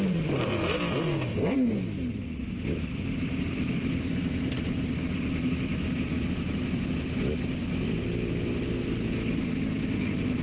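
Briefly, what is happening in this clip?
Sport motorcycle engine.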